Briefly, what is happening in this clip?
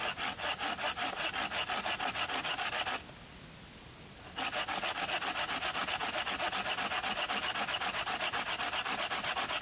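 A hand pruning saw cutting through a dead branch with quick, even back-and-forth strokes.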